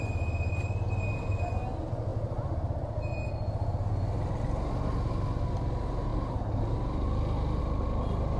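Motorcycle engine running at low road speed, a steady low rumble whose note rises gradually in the second half. A thin high-pitched tone sounds for about two seconds at the start and again briefly about three and a half seconds in.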